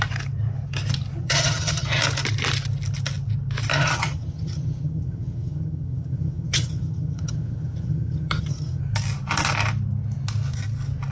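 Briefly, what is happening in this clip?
Metal jewellery (chains, bracelets and small pieces) clinking and jangling in a string of short irregular clicks as it is picked up and sorted by hand on a counter. There are a few longer rustling or scraping stretches, over a steady low hum.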